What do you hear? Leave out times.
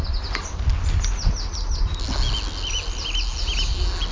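Small songbirds singing.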